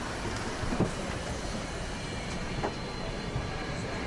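Steady rush of airliner cabin noise during boarding, with a few faint knocks from passengers moving about.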